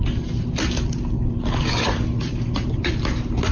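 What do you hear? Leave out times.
Kittens batting and clawing at a flat cardboard packing insert on a wooden floor: irregular scratches, scrapes and taps of claws on cardboard, with a few sharper ones.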